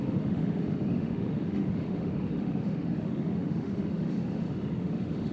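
Airbus A321 rolling down the runway after touchdown, heard from inside the cabin over the wing: a steady, deep rumble of engines and wheels on the runway that eases slightly as the aircraft slows.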